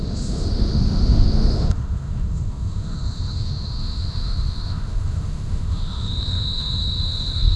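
Calling insects: three high, steady trills, each about two seconds long, over a constant low rumble.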